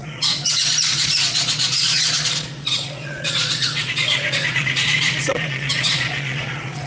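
Birds calling in a fast, harsh chatter: a dense run of quick high calls, broken by a short pause about two and a half seconds in, with a faint steady low hum underneath.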